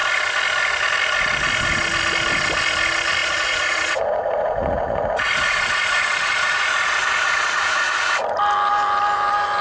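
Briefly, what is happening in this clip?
Whine of a Huina radio-controlled excavator's electric motors and gearing.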